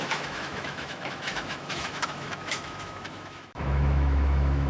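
Rustling and scattered clicks of people moving about a room. About three and a half seconds in, these cut suddenly to a loud, steady low hum of a vehicle engine running.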